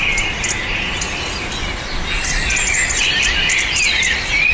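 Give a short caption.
Many small birds chirping without a break, a dense chorus of short, high calls, with a low rumble underneath.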